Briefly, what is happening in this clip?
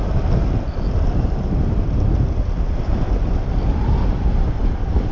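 Steady wind rush over the microphone of a moving Honda Click 125 scooter, mixed with the scooter's single-cylinder engine and road noise while riding.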